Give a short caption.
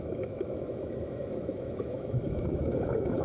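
Muffled underwater churning and gurgling of air bubbles streaming up from helmet-diving helmets, heard through water, with a few louder swells.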